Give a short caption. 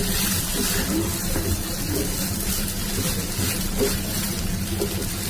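Boiled rice and vegetables frying in oil in a nonstick pan, a steady hiss broken by repeated scrapes as a plastic slotted spatula stirs and tosses the rice. A steady low hum runs underneath.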